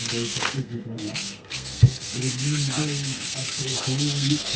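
Wet-or-dry 600-grit abrasive paper rubbed back and forth by hand over a wet black marble clock case, a fast run of rasping strokes. The strokes pause briefly about a second in, and there is one sharp tap at about two seconds. This is fine wet sanding to refine the surface after flattening.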